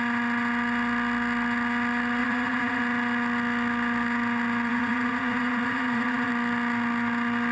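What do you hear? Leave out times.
Align T-Rex 700N nitro RC helicopter's glow engine running in flight, a loud, steady buzz that holds one pitch, heard from a camera mounted on the helicopter.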